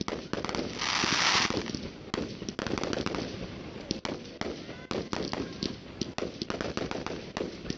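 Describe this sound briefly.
Fireworks display: aerial shells bursting in quick, irregular succession, with many sharp cracks and reports.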